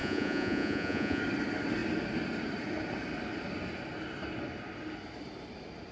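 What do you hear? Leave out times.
Two-car Randen (Keifuku Electric Railroad) tram running past on street track.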